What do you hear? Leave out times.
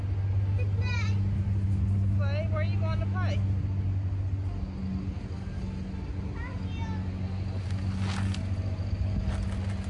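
A steady low engine-like hum runs throughout.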